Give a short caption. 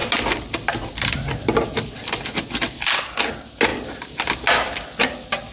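Metal scraper prying and scraping an edible swiftlet nest off a wooden nesting plank: a run of irregular, rapid clicks and scratches.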